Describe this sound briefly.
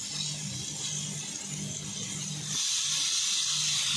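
Stuffed whole eggplants sizzling in oil on a flat iron tawa.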